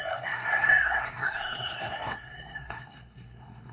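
Rooster crowing once: a single long call of about two seconds that rises briefly and then sinks slowly in pitch.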